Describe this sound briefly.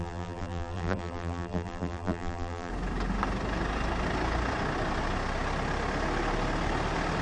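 Vehicle engine.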